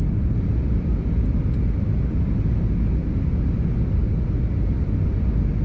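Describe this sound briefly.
Steady low roar of an Airbus A320neo in flight, heard inside the passenger cabin: engine and airflow noise without change.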